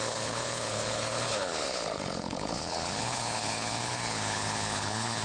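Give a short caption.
ECHO two-stroke chainsaw running.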